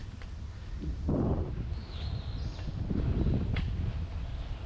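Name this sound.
bicycle bell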